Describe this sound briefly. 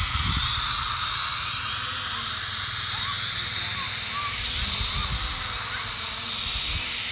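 Small foldable quadcopter drone's motors and propellers whining in flight, the pitch dipping and rising again several times as the throttle changes. Low rumbling of wind on the microphone underneath.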